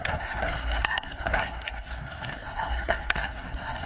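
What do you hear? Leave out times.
Mountain bike descending a dirt trail, recorded by a camera on the rider.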